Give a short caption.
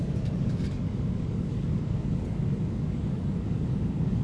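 Steady cabin noise of a Boeing 777-300ER in flight, heard from inside the cabin: an even, deep rumble of its GE90 engines and the airflow over the fuselage.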